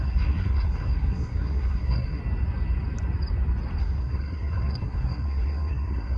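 Low rumble of a departing freight train fading into the distance, with a cricket chirping about once a second.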